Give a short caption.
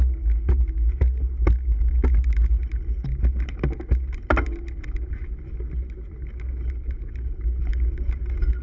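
Cyclocross bike ridden over a rough dirt and leaf-covered course, heard through a handlebar-mounted camera: a heavy steady rumble of wind and frame vibration with frequent sharp knocks and rattles from bumps.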